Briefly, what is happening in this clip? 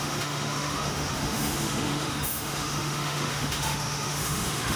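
Forge-shop machinery running steadily: a continuous low hum under a broad hiss of shop noise, with a few faint knocks and no heavy blows.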